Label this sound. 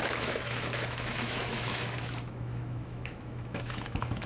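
newspaper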